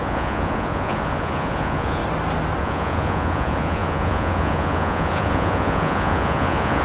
Park Vladimira Nazora, Rijeka, Croatia - Dog